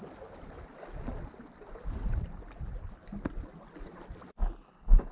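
Small waves washing against a rocky shore, with scattered faint clicks. Near the end the sound cuts abruptly to footsteps on loose shoreline rocks, about two steps a second.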